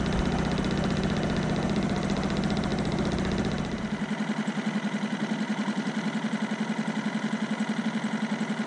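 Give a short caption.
Small outboard motor on an inflatable dinghy running steadily under way.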